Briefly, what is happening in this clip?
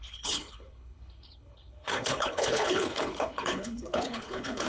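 Ceramic bowls and plates clinking and clattering as they are washed by hand in a basin.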